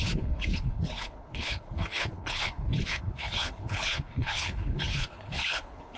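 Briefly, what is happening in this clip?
Steel brick jointer scraping mortar off a trowel and pressing it into the brick joints while pointing.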